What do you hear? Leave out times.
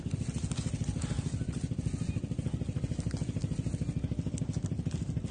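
A small engine idling steadily nearby, heard as a rapid, even low pulsing. Over it come scattered crackles of dry straw and soil as a dog digs into a field-mouse burrow.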